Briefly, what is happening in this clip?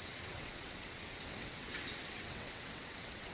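Dense, steady high-pitched shimmer from hundreds of hanging furin wind chimes.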